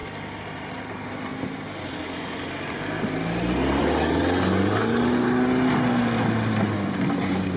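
Off-road 4x4's engine revving up as it climbs a sandy slope, rising in pitch and loudness to a peak about two-thirds of the way through, then easing off.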